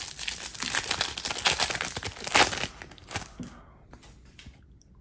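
Foil trading-card pack wrapper being crinkled and torn: a quick, dense run of crackles for about three seconds, loudest just before it dies down, then only a few faint handling ticks.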